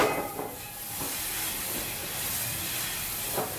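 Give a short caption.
Wravor horizontal band sawmill running, its band blade sawing through a squared log as the saw head travels along its rails: a steady hiss.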